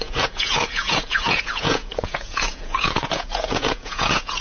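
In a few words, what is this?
ice chewing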